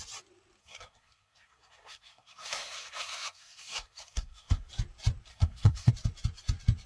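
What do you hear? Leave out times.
Folded paper towel dabbed quickly and repeatedly onto wet paint through a stencil on a tabletop, blotting off the excess.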